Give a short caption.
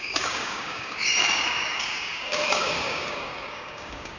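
Badminton rally: a string of sharp racket hits on the shuttlecock, with players' court shoes squeaking on the sports-hall floor as they move. The hits echo in the large hall.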